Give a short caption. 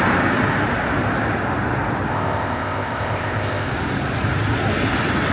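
City street traffic.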